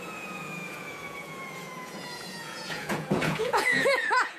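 Treadmill motor whining and slowly dropping in pitch as the belt slows, then a crash about two and a half seconds in as a person falls off the treadmill into the curtains, followed by rapid bursts of laughter.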